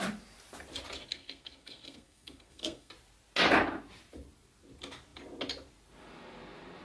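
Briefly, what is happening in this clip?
Metal lathe running steadily while a bolt turning in the chuck cuts worm-wheel teeth into a brass blank.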